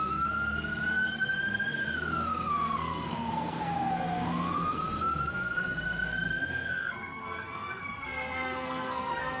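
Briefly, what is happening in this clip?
Fire truck sirens.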